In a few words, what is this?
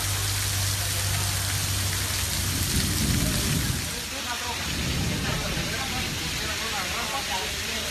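rain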